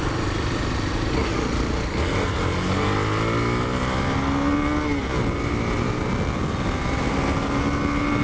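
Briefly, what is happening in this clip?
Honda CB300's single-cylinder engine pulling the motorcycle along.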